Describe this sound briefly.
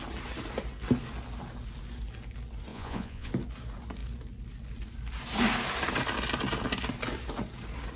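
A frothy mix of Pine-Sol, Lestoil and Murphy Oil Soap being worked by hand.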